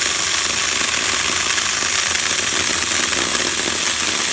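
Saker 4-inch cordless 20-volt mini electric chainsaw running steadily, its chain cutting through a tree limb.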